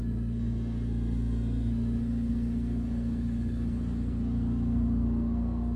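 A Rover Mini Cooper 1.3i's 1275 cc A-series four-cylinder engine running steadily at idle.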